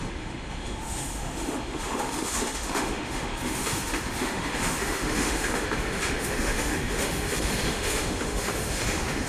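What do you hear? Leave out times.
2TE116U twin-section diesel locomotive hauling a freight train, its diesel engine noise growing steadily louder as it approaches and passes.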